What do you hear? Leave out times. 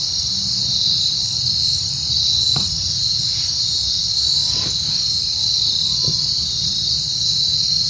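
Steady chorus of crickets, an unbroken high-pitched trill.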